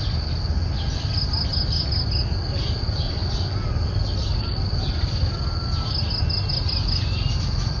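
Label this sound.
insects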